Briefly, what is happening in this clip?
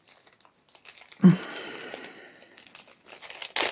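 Small zip-lock plastic bag rustling and crinkling as hands handle it and take a screwdriver out, in short spells with near silence between.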